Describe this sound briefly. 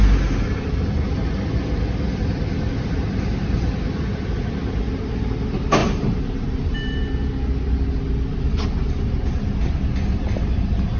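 Car engine started: a few clicks.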